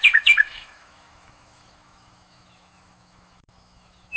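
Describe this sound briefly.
A small songbird singing in short phrases of rapid chirps, one of them a quick even trill of about ten notes.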